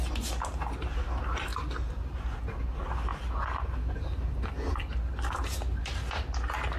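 A dog nudging a treat puzzle toy around, with irregular clicks and knocks of the puzzle and crunching as it chews the treats it gets out.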